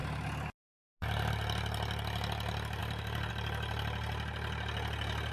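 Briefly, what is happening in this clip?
Powertrac Euro 50 tractor's diesel engine running steadily under load as it drives a rotavator tilling the soil.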